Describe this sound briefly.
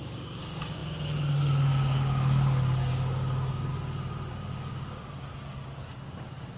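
Motor vehicle engine running.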